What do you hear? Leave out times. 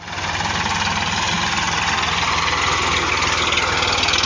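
Sonalika DI-745 III tractor's three-cylinder diesel engine running steadily, heard from the driver's seat while driving.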